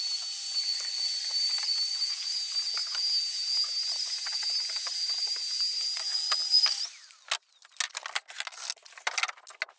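Canister vacuum cleaner running steadily on bare flooring, a high whine over a hiss, with scattered small clicks; its whine rises slightly before it is switched off and cuts out about seven seconds in. A few knocks and clatters follow as the vacuum is handled.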